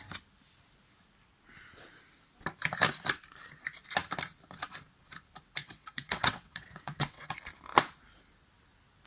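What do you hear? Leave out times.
Sharp, irregular plastic clicks and knocks as C batteries are fitted into the plastic battery compartment of a tabletop air hockey game, in two bursts separated by a short pause.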